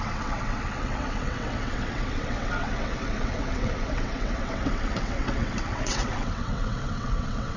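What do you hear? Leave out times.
A car engine idling steadily.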